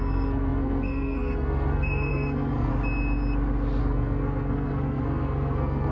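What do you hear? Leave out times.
Bulldozer's diesel engine idling steadily, heard from inside the cab, just cranked after sitting unused for a couple of weeks.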